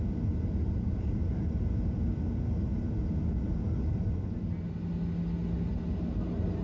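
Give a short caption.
Boeing 737-800 cabin noise while taxiing, heard from a seat over the wing: a steady low rumble of the CFM56 engines at taxi power.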